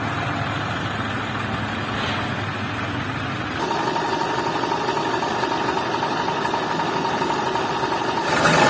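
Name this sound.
truck engine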